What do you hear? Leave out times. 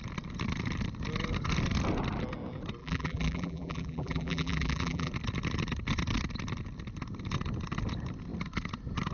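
Bicycle riding over asphalt, heard from a camera on the bike: wind rumbling on the microphone, with tyre noise and frequent small rattles and knocks from the frame over the road surface.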